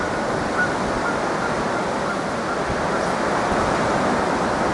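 Strong wind blowing across a phone microphone: a steady rushing noise.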